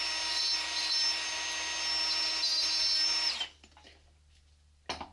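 Angle grinder running at full speed, its wheel shaving the cut end of a PTFE fuel hose flat, with a steady high whine that cuts off about three and a half seconds in. A short knock follows near the end.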